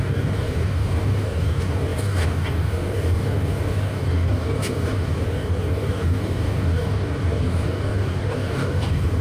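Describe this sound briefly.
Vegetables cooking in a cast-iron pot and being stirred with a wooden spatula: a few scattered light knocks and clinks over a steady low hum.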